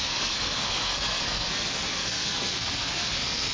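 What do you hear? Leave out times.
Steady rain falling during a thunderstorm, an even hiss.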